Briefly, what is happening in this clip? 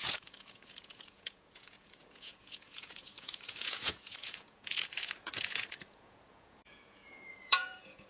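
Wooden rolling pin rolling pie dough on parchment paper: a series of crinkling, rustling strokes as the paper shifts under each pass.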